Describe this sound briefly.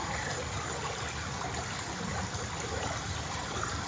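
Shallow creek running over rocks, a faint, steady trickle.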